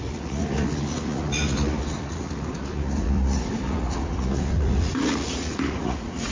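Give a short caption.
A rubber wiper refill being forced by hand through the channel of a rear windscreen wiper blade: rubbing and handling sounds.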